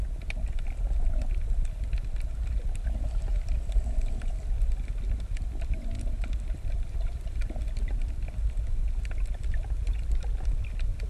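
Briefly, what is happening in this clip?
Underwater sound picked up by a camera held below the surface: a steady low rumble of water movement, with scattered faint clicks and crackles throughout.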